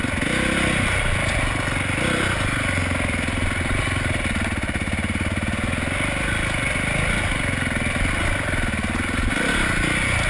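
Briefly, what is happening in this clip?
Honda dirt bike engine running at varying revs, rising and falling as the bike works along a rough trail, heard from the rider's helmet.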